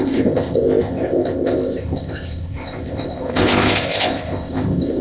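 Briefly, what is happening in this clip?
Pigeons cooing.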